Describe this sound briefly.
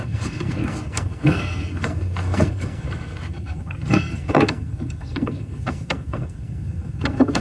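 Hand work in a car's engine bay with the engine off.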